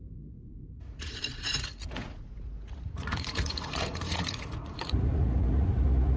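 A bunch of keys jangling and a key working a door deadbolt, in two bursts about one and three seconds in. Then a steady low rumble of a car, heard from inside the cabin.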